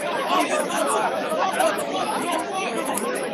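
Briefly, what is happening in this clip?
Many people talking at once on an outdoor sports field: overlapping chatter of players and onlookers, with no single voice standing out.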